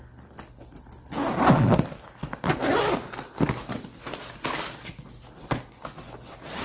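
A zipper being pulled open along the side pocket of a quilted fabric weekender bag, in several short rasps, with the fabric rustling as it is handled.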